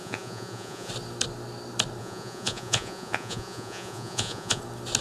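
About ten sharp, irregularly spaced clicks of a metal screwdriver tip against a 3D-printed plastic part as the tip is worked in the part's holes, over a steady background hum.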